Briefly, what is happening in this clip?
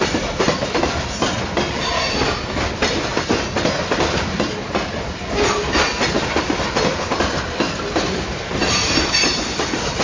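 Steel wheels of loaded-train coal cars rolling past close by: a steady rumble with rapid clickety-clack as the wheels cross rail joints, and brief high wheel squeals now and then.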